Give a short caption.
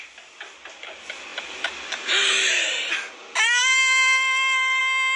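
A woman shrieks and laughs.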